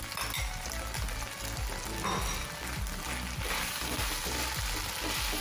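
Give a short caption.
Chicken chow mein noodles sizzling in a wok while a silicone spatula stirs them.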